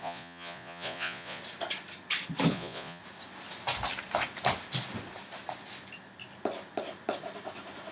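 Scattered scratches, rustles and light knocks of paper being handled and a Progresso woodless coloured pencil drawing on it.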